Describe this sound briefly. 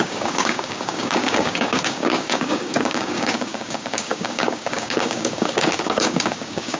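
Ferret scrabbling and burrowing in blankets inside a plastic laundry basket: rustling and rapid, irregular scratchy clicks, busiest for the first two-thirds and thinning out later.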